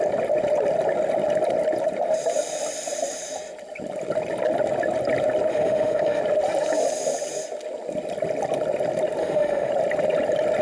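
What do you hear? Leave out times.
Scuba diver breathing through a demand regulator underwater.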